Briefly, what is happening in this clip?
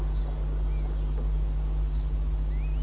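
Northern goshawk chicks giving thin, high, rising-and-falling begging peeps, repeated many times while the female feeds them. A steady low hum sits under the calls and is the loudest sound.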